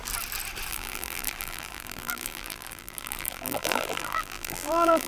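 A goose honking a few times near the end, over a quiet background.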